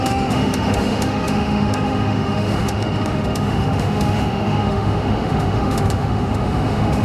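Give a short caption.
Cabin sound of a Bombardier CRJ-700's two rear-mounted GE CF34-8C turbofans at takeoff power during the takeoff roll.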